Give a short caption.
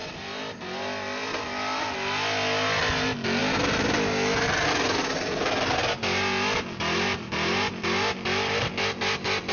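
Supercharged V8 of a Holden VL Commodore held at high revs in a burnout, with the rear tyres spinning.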